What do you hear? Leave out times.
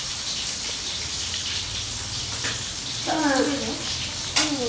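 A faint steady hiss with a few short, soft vocal sounds scattered through, each falling in pitch.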